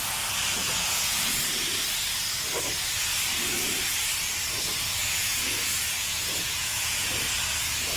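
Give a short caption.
Gravity-feed HVLP spray gun spraying automotive primer: a steady hiss of compressed air and atomized primer.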